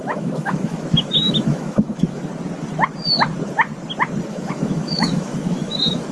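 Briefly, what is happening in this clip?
Mallard ducklings peeping: many short, rising peeps in quick runs of a few at a time, with a few higher chirps between them. Under the calls runs a soft rustling of nest material as the hen shifts on the nest.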